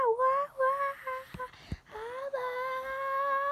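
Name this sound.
child voice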